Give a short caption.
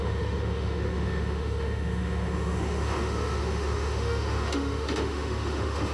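Excavator's diesel engine running steadily.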